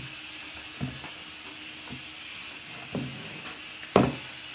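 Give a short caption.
Purple slime being squeezed and kneaded by hand in a plastic bowl.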